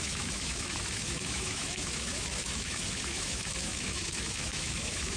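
Ground-level plaza fountain jets splashing onto wet paving: a steady hiss of falling water with many small spatters and drips.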